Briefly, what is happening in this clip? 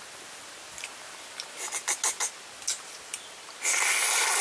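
Close-up eating sounds of a person eating fish curry by hand: repeated lip smacks and wet chewing clicks.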